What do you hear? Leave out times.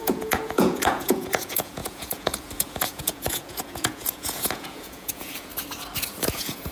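Fingers poking and squeezing slime in a plastic tub, making quick, irregular pops and clicks.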